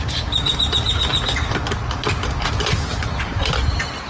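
Light clicks and taps of hand tools being handled at a brass flare fitting as a torque wrench is taken off and a pliers wrench is held on it. About half a second in comes a quick run of about ten short, high chirps.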